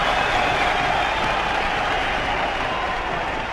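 Concert audience applauding on a live recording played back from a vinyl record, slowly dying down.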